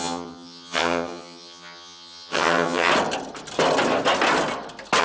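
Rusty sheet-steel car body panel being wrenched free and handled, making about five loud crashing, rattling clangs that each die away over a second. After the second one the metal briefly rings.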